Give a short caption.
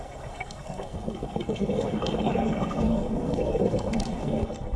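Scuba diver breathing through a regulator underwater.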